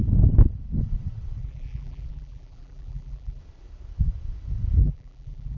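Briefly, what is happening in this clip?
Wind buffeting the camera microphone.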